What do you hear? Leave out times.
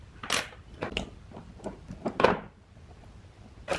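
Brass pendulum-clock movement being reassembled by hand on a wooden bench: irregular light metallic clicks, taps and knocks as gears, arbors and pillars are fitted into the plates and parts are set down, some with a brief ring.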